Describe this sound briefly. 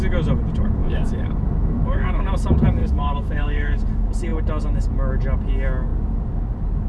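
Steady road and tyre noise inside a Toyota's cabin at highway speed, a constant low rumble.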